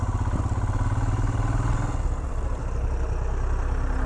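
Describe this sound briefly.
Royal Enfield Himalayan single-cylinder motorcycle engine running over a rough dirt track, with clatter.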